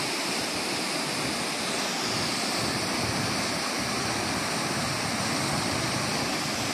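Canal water rushing through the gates of a concrete canal regulator and churning into foam below: a steady, loud rush of fast, turbulent water.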